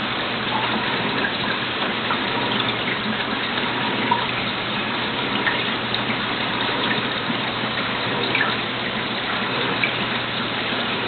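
Steady running-water trickle of a circulating aquarium, with small drip-like ticks here and there over a low steady hum.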